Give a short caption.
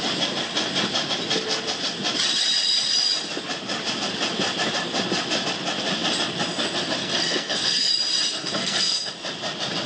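Steam-hauled passenger train heard from an open car window: the steady rumble and clatter of the cars' wheels on the rails.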